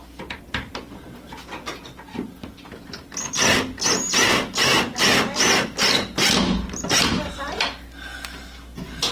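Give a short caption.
Scattered knocks, clicks and rubbing from hands and tools handling a wooden wall-mounted quilt rack.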